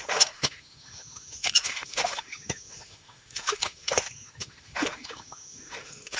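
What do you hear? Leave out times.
Spade strokes cutting into and slapping wet mud.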